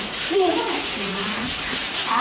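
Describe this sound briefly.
Fast, repeated rubbing or scraping noise, with wordless voice sounds that slide up and down in pitch.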